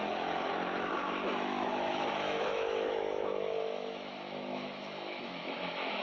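Twin-engine jet airliner at takeoff power on its takeoff roll and rotation: a loud, steady engine noise with whining tones that shift in pitch, easing somewhat about four and a half seconds in.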